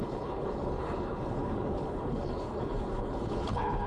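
Steady driving noise of a car heard from inside the cabin, with the engine and tyres rumbling on the road. Near the end there is a click, then a car horn starts sounding in a steady held blast.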